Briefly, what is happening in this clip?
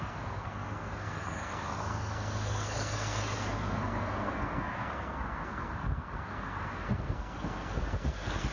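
Highway traffic passing at speed: the steady rush of tyres.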